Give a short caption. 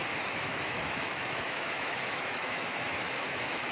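Steady, unbroken rush of flash-flood water: fast-flowing floodwater streaming across a street under heavy rain.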